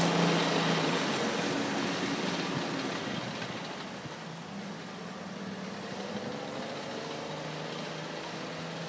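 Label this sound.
vehicle traffic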